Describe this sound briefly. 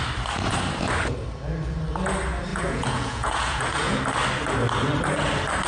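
Table tennis rallies: the ball ticking sharply off the rackets and the table in quick alternating hits, with short pauses between points, over voices talking in the hall.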